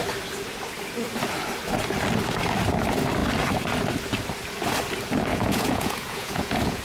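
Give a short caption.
Footsteps snapping and crunching on dry bamboo leaves and twigs.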